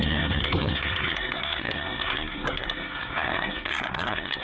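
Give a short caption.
Mountain bike riding over snow: the knobby tyre crunching and crackling through the snow under a steady rushing noise, with frequent sharp knocks and rattles as the bike jolts.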